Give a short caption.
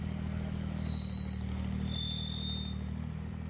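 Diesel engines of two Fiat tractors idling steadily, hitched back to back before a tug-of-war pull.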